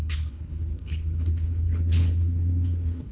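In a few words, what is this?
hum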